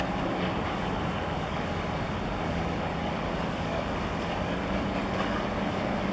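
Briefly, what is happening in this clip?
Steady low drone of a ship's diesel engines with a constant hum, under a broad wash of wind and water noise.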